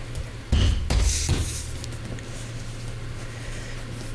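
Three dull knocks in quick succession about a second in: a hand pressing and tapping the Tesla Model 3's rubber door-opening weather strip back onto its flange over the interior trim, with a low steady hum underneath.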